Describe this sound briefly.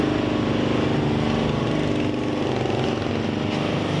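Engine of the vehicle carrying the camera running steadily while riding through street traffic, with road and traffic noise.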